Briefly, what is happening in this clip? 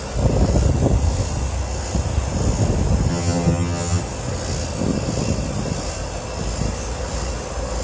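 Vacuum pump running with a steady low drone, pulling a vacuum on an air-conditioning unit's refrigerant circuit through the gauge hose after a leak repair.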